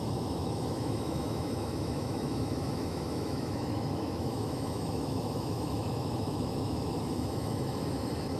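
Pink noise played through a second-generation Amazon Echo smart speaker as a test signal for measuring its frequency response: a steady, even rushing hiss that cuts off suddenly at the end.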